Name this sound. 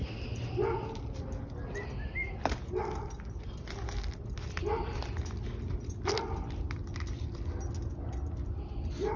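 dog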